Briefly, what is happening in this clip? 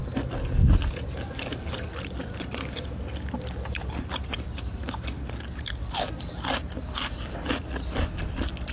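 Close-miked crunching and chewing of crisp raw vegetables and fresh herbs.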